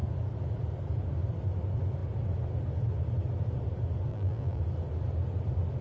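Steady low rumble of a car heard from inside the cabin, engine and road noise with no change through the whole stretch.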